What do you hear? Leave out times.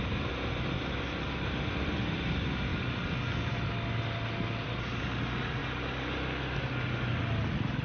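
Small motorcycle engine running steadily at low speed.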